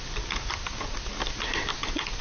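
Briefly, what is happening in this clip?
Typing on a computer keyboard.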